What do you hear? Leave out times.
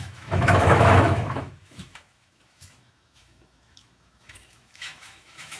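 Close-miked eating of sauced fried chicken: chewing and mouth sounds with light chopstick and dish taps.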